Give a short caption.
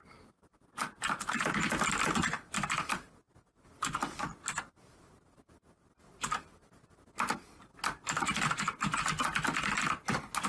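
Fast typing on a computer keyboard.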